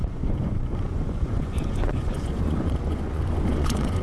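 Steady wind buffeting on an action camera's microphone while it moves along a road, over a loud, continuous low rumble of the vehicle's engine and tyres.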